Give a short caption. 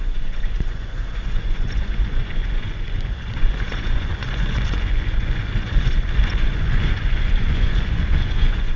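Mountain bike riding downhill on a dirt and gravel trail: steady wind buffeting on the rider's camera microphone over the rumble and rattle of tyres and bike on the rough ground, with a few sharp clicks.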